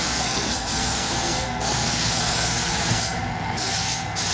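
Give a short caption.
Gravity-feed compressed-air paint spray gun hissing as it sprays.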